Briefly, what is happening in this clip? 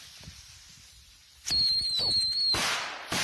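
Two Grand Mouse ground fireworks ("mice") burning.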